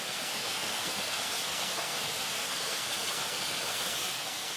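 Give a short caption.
Steady rushing of a stream.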